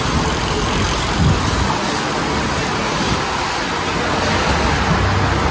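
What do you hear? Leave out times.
Street ambience.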